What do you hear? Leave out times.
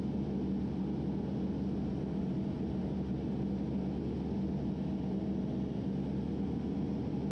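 Mini excavator's diesel engine running steadily as the arm digs, a constant drone with no pauses, heard from the operator's seat.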